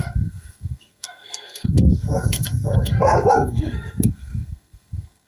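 Small clicks, taps and low handling bumps as a gloved hand presses the accelerator-pump nozzle into its seat in an open carburettor. The handling is busiest in the middle and stops near the end.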